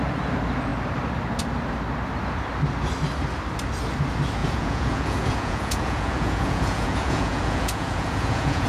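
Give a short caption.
Diesel-hauled BNSF freight train passing.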